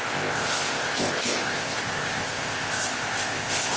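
Room tone: a steady low hum, with two sharp knocks a little over a second in and a few light clicks near the end.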